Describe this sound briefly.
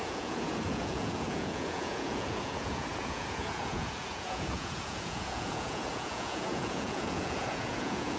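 Fast glacial mountain river rushing over boulder rapids, a steady white-water rush, with wind gusting on the microphone a few times.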